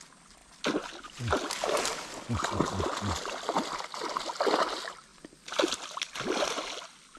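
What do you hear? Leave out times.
A hooked fish splashing and thrashing at the water's surface as it is played on a rod, in repeated irregular bursts with short lulls between them.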